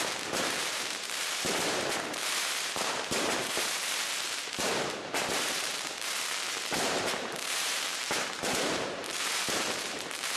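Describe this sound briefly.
Two Bonfireworks Dragon Balls firework cakes (16 shots each) firing.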